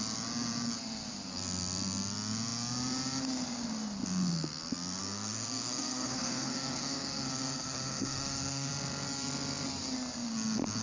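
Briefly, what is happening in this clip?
Go-kart engine heard from on board, its revs climbing along each straight and dropping off into each corner, over and over, under a steady hiss.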